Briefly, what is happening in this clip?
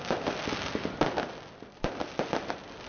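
Aerial fireworks display: shells bursting overhead one after another, with rapid sharp cracks and heavier bangs.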